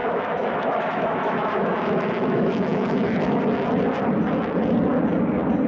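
A MiG-35 fighter jet's twin engines flying a display manoeuvre: loud, steady jet noise with a ragged crackle running through it.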